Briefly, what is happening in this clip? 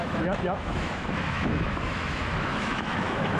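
Ice hockey play: skate blades cutting and scraping the ice, with thuds and clacks of sticks and puck and players' shouts.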